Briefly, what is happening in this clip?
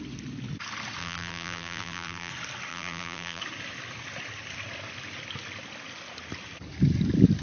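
Shallow mountain stream water trickling over stones, its sound changing abruptly several times.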